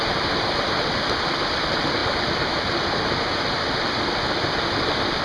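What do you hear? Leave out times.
A small creek running steadily over rocks.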